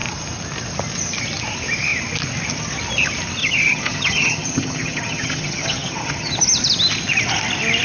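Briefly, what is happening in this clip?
Birds chirping and calling in scattered short calls, over a steady high-pitched hiss.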